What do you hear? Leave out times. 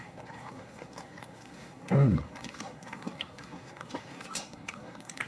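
Close-up eating sounds of people chewing and biting steamed seafood, with many small irregular clicks and smacks.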